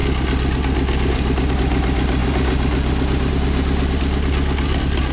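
Chrysler LH-318 V8 engine of a Hobart G600 engine-driven welder running steadily.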